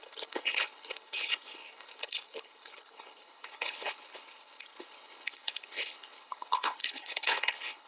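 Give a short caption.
Dry white clay being crunched: irregular crisp crunches and crackles as lumps are chewed and crumbled, some much sharper than others.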